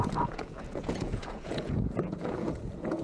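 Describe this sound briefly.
Enduro mountain bike (Vitus Sommet 29 CRX) clattering down a rocky trail at speed: dense, irregular rattling and knocking from the tyres, chain and frame over loose stones.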